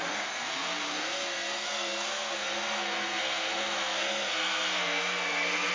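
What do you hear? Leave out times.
Supercharged two-wheel-drive pulling truck engine at full throttle, hauling a weight-transfer sled.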